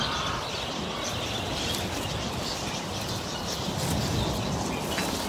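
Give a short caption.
Aviary ambience.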